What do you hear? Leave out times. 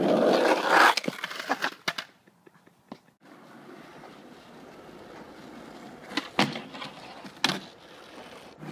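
Skateboard on an asphalt driveway: urethane wheels rolling, with sharp clacks of the tail popping and the board slapping down on the asphalt and onto a plywood board and wooden box.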